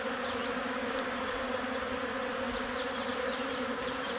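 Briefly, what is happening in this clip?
A faint, steady buzzing hum that does not change, with a few faint high ticks here and there.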